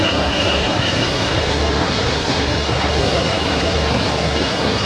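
Steady low hum and wash of noise from a running escalator and the open mall hall around it. A thin high tone sounds for about a second and a half near the start.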